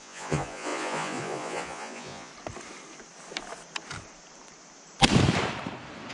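A single 12-gauge shotgun shot from a Stoeger M3500 semi-automatic, about five seconds in, sharp and loud with a short fading tail. Before it come a few light knocks and clicks.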